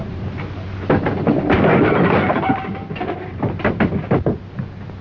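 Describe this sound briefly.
Fistfight.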